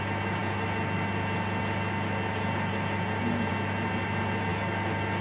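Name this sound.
lathe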